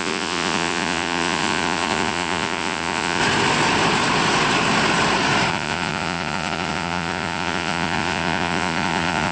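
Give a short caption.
Self-propelled chili pepper harvester running as it works along the crop rows.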